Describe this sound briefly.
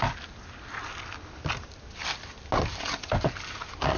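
Flat stones knocking and scraping against each other as they are lifted and set by hand into a dry-stone wall: irregular sharp clacks, with a couple of longer scrapes.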